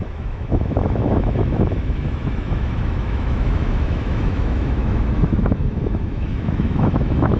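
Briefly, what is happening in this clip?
Wind buffeting a car-mounted microphone in irregular gusts, over the steady low rumble of the car driving on the road.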